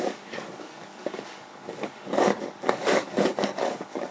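A Pringles can handled close to the microphone: a short rub at the start, then a run of about five or six irregular scraping, rustling noises a couple of seconds in.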